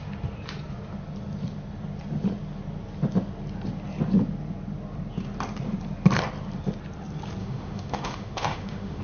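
A dog's teeth clicking and scraping against a whole egg's shell as it mouths and nibbles the egg without breaking it, in scattered short taps and clicks, over a steady low hum.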